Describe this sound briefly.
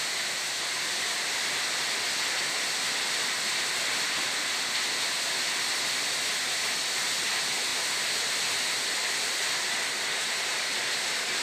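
Motor-driven corn sheller (krunjač) running under load as ears of corn are fed into its hopper, stripping the kernels from the cobs: a loud, steady, even rushing noise with no breaks.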